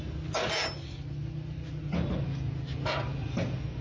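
Metal clanks and knocks as a Massey Ferguson tractor's cast-iron hydraulic lift cover is lowered and seated onto the rear housing: a loud clank just over half a second in, then lighter knocks about two, three and three and a half seconds in, over a steady low hum.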